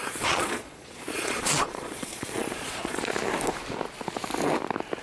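Footsteps crunching through snow, with two loud steps in the first two seconds and then lighter, scattered crunching.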